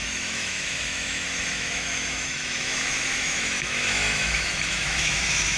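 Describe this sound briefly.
ATV engine running as the quad drives over snow.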